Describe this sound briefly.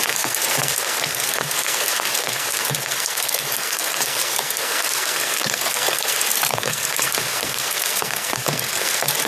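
Steady rain falling, a dense, even patter of small drop ticks.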